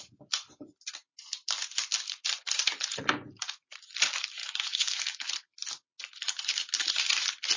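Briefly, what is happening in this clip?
Foil and cellophane trading-card pack wrappers crinkling in irregular bursts as the packs are handled, separated and stacked, with a few dull thuds as packs are set down.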